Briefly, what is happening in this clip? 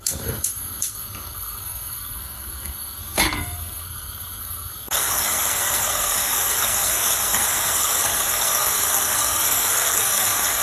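Ground beef sizzling steadily as it browns in a stainless steel pan, with scattered sharp clicks of a spoon against the pan.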